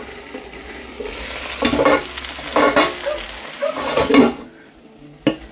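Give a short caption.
Sliced potatoes and onions sizzling in a frying pan while a metal spoon stirs and knocks against the pan.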